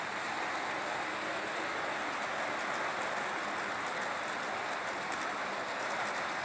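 Large-scale model trains running along a layout track: a steady hiss of metal wheels rolling on the rails.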